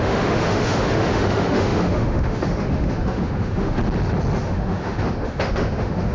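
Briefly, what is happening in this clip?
Running noise of an express train's LHB coach at speed: a steady rumble of wheels on rails with clickety-clack over the rail joints and a few sharp clicks.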